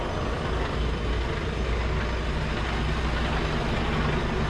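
Mercedes-Benz Actros L truck on the move: a steady low diesel engine drone with road noise, getting a little heavier about a second in.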